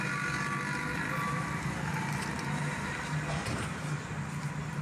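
A motor vehicle's engine running steadily with a low hum, with a couple of faint clicks.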